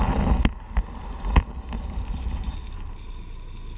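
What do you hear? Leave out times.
Small live-steam garden-railway Garratt locomotive and its train running on the track, heard from a wagon behind it: a steady rolling rumble of wheels on rail with irregular sharp clicks and knocks.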